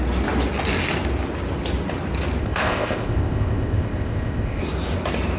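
A mongoose pushing and knocking a hen's egg about on a hard stone floor: scattered light taps and clicks, with one sharp knock about three seconds in, over a low steady hum.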